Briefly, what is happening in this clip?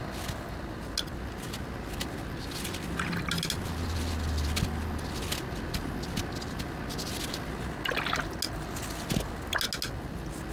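Soft taps and dabs of an ink brush and a crumpled tissue against wet paper, coming in a few short clusters over a faint steady background.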